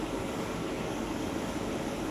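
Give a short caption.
WAP-7 electric locomotive standing with its cooling blowers running: a loud, steady rush of air with a low hum.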